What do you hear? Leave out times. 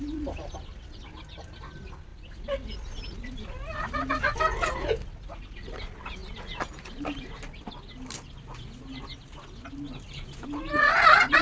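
Chickens clucking.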